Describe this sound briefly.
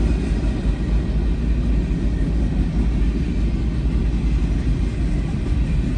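Freight train cars rolling past close by.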